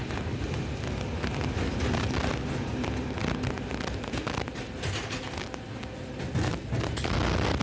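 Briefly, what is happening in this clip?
ED4M electric multiple unit accelerating.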